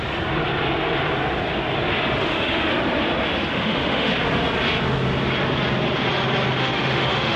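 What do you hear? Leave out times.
British Aerospace Avro RJ85 jetliner on final approach, its four Honeywell LF507 turbofan engines running at approach power and growing steadily louder as it comes in overhead.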